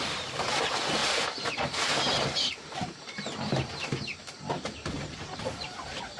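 Farm animals calling in short, irregular bursts, with the rustle and creak of a woven bamboo basket being lifted and carried.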